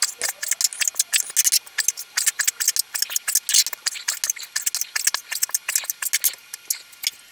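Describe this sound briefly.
Chef's knife slicing raw beef steak into thin strips on a plastic cutting board.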